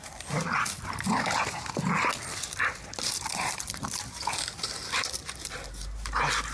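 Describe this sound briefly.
A small terrier-type dog wrestling a dead tree branch, vocalising in short bursts while the wood scrapes and knocks on the ground.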